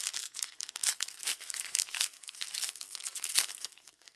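Foil wrapper of a football trading-card pack being torn open and crinkled by hand: a dense run of crackling that thins out near the end.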